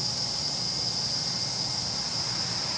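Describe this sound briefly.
Steady low machine hum with a constant high-pitched hiss; no knocks, clicks or changes.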